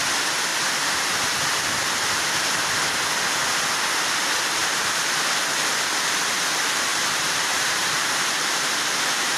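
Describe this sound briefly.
Heavy monsoon rain pouring down steadily: a loud, dense, even hiss that does not let up.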